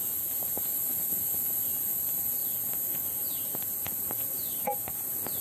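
Forest ambience: a steady high-pitched drone of insects, with a few short falling bird chirps and scattered small clicks and snaps, one louder short sound just before the end.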